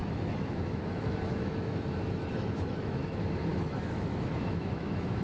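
Steady cabin noise inside a jet airliner: a low, even rumble of engines and air with a faint steady hum.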